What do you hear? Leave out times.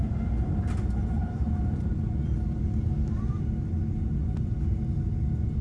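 Rolls-Royce Trent 7000 turbofans of an Airbus A330-900neo spooling up to takeoff thrust, heard from inside the cabin beside the engine.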